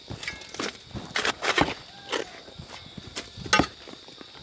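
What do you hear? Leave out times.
Hand tools striking a rocky hillside.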